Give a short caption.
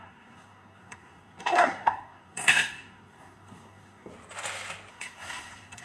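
Kitchen dishes and utensils clattering.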